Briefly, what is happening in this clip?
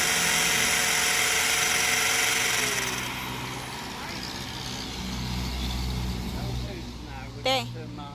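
Corded electric drill boring into a concrete wall in two runs.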